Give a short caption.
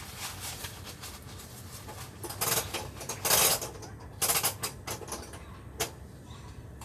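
Tent fabric rustling and swishing as a window panel of a Dometic HUB tent is rolled up by hand, in irregular bursts that come and go.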